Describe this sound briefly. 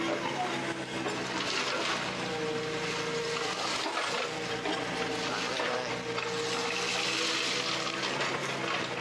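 Small excavator's diesel engine running steadily, its tone shifting with the hydraulic load. The bucket scrapes and spreads crushed stone, with gravel crunching and scattered clicks of stones.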